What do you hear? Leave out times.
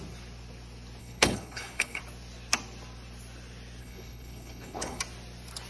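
Scattered sharp plastic clicks and knocks.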